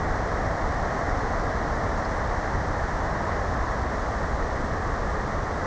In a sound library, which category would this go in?
Soundscapes > Nature